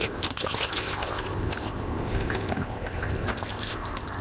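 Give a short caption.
Steady noise of river water and wind on a riverbank, scattered with many sharp clicks and taps.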